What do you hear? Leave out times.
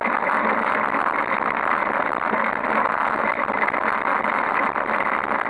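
Steady rush of wind and tyre-on-asphalt noise from a bicycle being ridden along a road, picked up by a handlebar-mounted camera.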